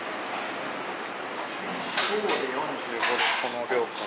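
Small restaurant's steady background noise with people talking in the background. In the second half there are a few short noisy bursts.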